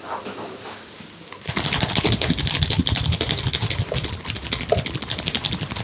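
Fingers rubbing and scratching through hair and over the ear during a head massage: a dense run of crackling scratches that starts about one and a half seconds in.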